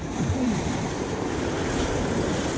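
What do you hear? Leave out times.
Choppy sea water splashing and churning, with wind buffeting the microphone.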